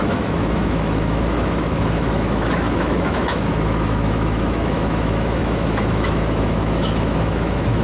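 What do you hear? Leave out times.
JCB backhoe loader's diesel engine running steadily under hydraulic load as its backhoe bucket digs through rock and mud.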